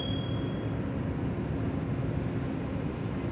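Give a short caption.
Steady machinery drone with a faint low hum in it, running evenly throughout.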